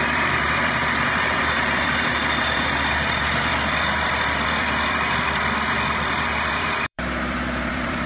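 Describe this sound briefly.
A small diesel garden tractor's engine runs steadily under load while it drives a rear-mounted flail mower shredding grass and weeds.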